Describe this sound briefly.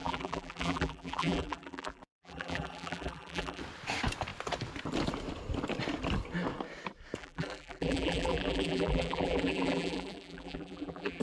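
Mountain bike rattling and clattering over a rocky, loose-stone trail: a dense run of irregular clicks and knocks from tyres on stones, chain and frame. The sound changes abruptly a few times.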